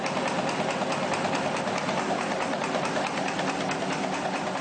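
A machine running steadily, a dense whirring clatter with rapid, even ticking.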